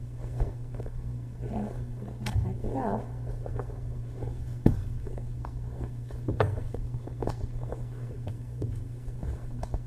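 Small items being packed by hand into a quilted leather camera bag: scattered light clicks and knocks of objects and metal hardware being handled, with soft rustling. A steady low hum runs underneath.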